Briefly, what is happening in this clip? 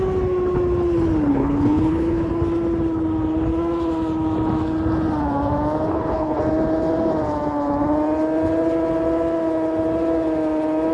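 Sport bike engine held at high revs through a long rolling burnout, with the front brake held and the rear tyre spinning and smoking. The pitch stays nearly steady.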